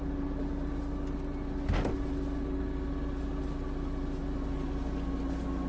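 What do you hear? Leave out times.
Steady engine hum with an even low pitch, broken by a few sharp knocks.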